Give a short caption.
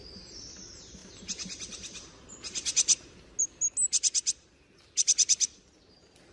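Small songbirds calling: first a series of loud, high, rapid chattering bursts.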